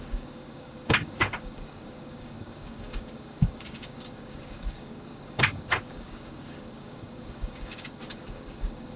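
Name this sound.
pool balls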